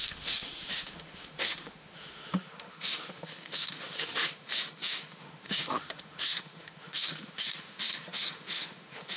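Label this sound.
spray bottle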